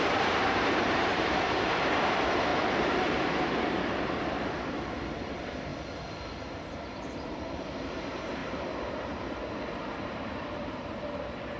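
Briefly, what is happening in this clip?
Jet engines of a Boeing 767-300 freighter rolling out after landing.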